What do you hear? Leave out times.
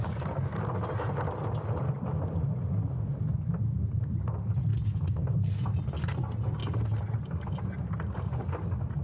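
ESA's sonification of Earth's magnetic field, built from Swarm satellite data: a deep, steady rumble with scattered crackles over it.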